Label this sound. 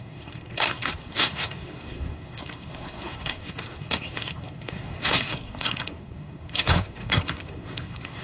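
fidget toy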